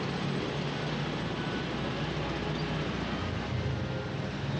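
Steady road-traffic noise: vehicles passing, a continuous rushing hiss over a low engine hum.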